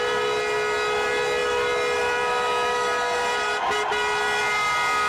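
A car horn held down in one long, loud, steady two-note blare, released very briefly twice about three and a half seconds in and then held again, over crowd noise.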